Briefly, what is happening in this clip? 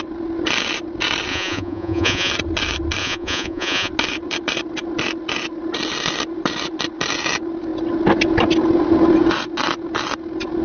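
Wire-feed welder arc crackling in short bursts with brief pauses between, as a steel patch panel is stitch-welded onto a truck's front sheet metal.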